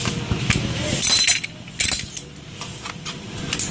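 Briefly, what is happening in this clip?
Steel kitchen scissors snipping and clicking on a cooked crab's shell, with an irregular string of sharp clicks and light metallic clinks.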